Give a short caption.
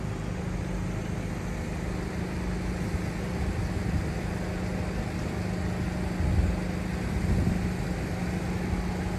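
City street ambience.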